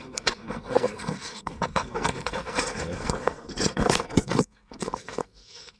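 Handling noise from a phone being moved about in the hand: fingers rubbing and scraping over the microphone, with a few sharp knocks a little past halfway, then mostly quiet.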